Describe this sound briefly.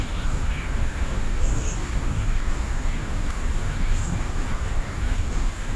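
Steady low background rumble with faint, scattered bird chirps.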